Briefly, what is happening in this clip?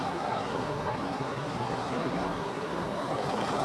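Traffic jam of idling and creeping motorbikes beside a truck: a steady hum of engines.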